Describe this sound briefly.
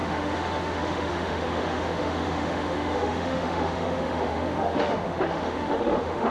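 Heavy diesel engine running at a steady speed, with a few short clatters of rock as the excavator bucket digs into broken stone.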